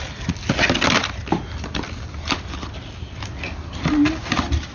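Plastic candy packaging crinkling and tearing as it is handled and pulled open, in irregular rustles, the loudest about half a second in.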